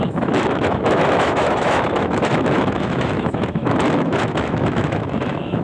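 Wind buffeting the microphone from an open window of a moving vehicle, mixed with engine and road noise: a loud, steady rush that rises and falls a little.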